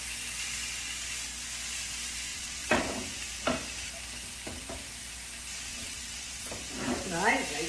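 Green beans with chopped ginger and garlic sizzling steadily in oil in a stainless-steel frying pan on a gas burner. A utensil stirring them clicks against the pan a few times partway through.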